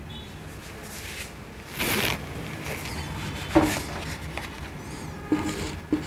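Marker pen writing on a whiteboard: faint scrapes and short squeaky strokes, coming in a quick run in the second half.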